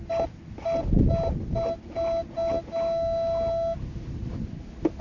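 Metal detector sounding a target signal as its coil sweeps over the ground: short beeps that come quicker and quicker, then one steady tone held for about a second. Rustling and a few knocks follow near the end.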